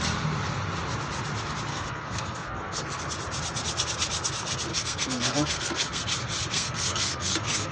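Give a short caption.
Stiff hand brush scrubbing caked dirt and mud off a car's steel underbody frame in quick, continuous back-and-forth strokes.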